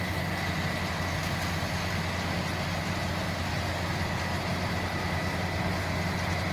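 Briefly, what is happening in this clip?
Tracked rice combine harvester running steadily as it works through the rice: a constant engine drone with a thin steady high whine over it.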